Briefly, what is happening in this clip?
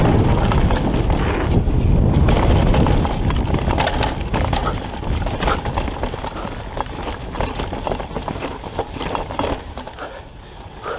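Downhill mountain bike riding fast over a rough dirt trail: tyres rumbling on the ground, the bike clattering and rattling over bumps, with wind noise on the camera's microphone.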